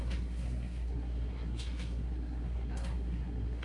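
Handheld electric polisher with a foam pad running steadily, a low drone as it works cutting compound over a painted panel, with a few faint ticks.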